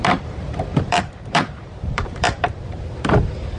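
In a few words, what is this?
car mirror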